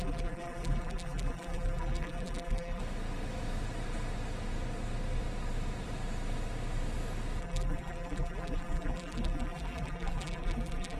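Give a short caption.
A car heard from inside its cabin as it creeps slowly forward: a steady low rumble with a constant droning hum.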